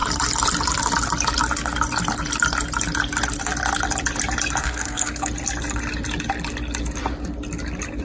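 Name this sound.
liquid pouring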